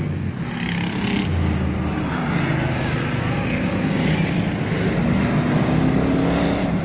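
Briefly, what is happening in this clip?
Engines of a pack of full-size enduro stock cars racing on a dirt oval, several running together and passing by. Their pitch rises and falls as they accelerate and lift.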